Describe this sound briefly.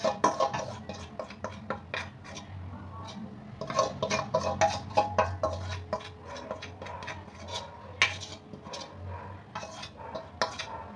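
A utensil scraping and clinking against the inside of a stainless-steel mixing bowl as cake batter is scraped out. The clinks and scrapes come in quick runs.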